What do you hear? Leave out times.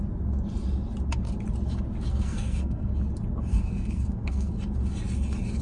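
Plastic spoon scraping and digging Italian ice from its cup, in short scattered scrapes and small clicks, over a steady low hum inside the car.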